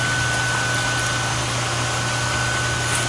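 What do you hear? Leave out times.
Liquid nitrogen boiling off around a cold Teflon and aluminium mock-up, a steady hiss over a low hum, with a faint thin whine.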